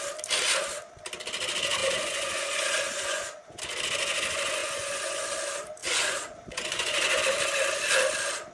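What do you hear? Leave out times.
Wood lathe spinning a large wooden blank while a hand-held gouge cuts into it: a steady hum with rough scraping of the tool on the wood.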